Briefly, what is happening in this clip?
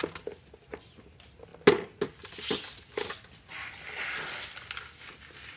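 Handheld angle grinder running with a steady high whine, stripping rust from a steel refrigerator door.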